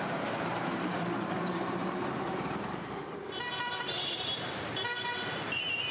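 Busy road traffic: a steady din of engines, then vehicle horns honking several times, each toot about a second long, from about three seconds in.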